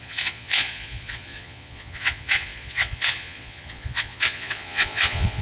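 Sharp metallic clicks and clacks from a mud-fouled HK USP Compact .45 pistol being handled: a magazine being seated and the slide worked by hand against mud. About a dozen irregular clicks, several in quick pairs, with no shots fired.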